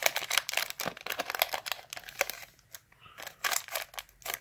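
Foil wrapper of a Yu-Gi-Oh! booster pack being torn open by hand: a dense run of crinkling, tearing crackles that thins out about halfway through, the wrapper being hard to open.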